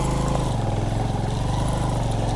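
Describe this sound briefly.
Motorcycle engine running under load on a steep uphill climb, its revs rising and falling several times.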